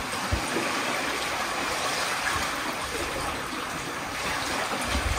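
Small waves lapping and washing softly on a sandy beach in a calm cove, a steady hiss of water. A low rumble comes in near the end.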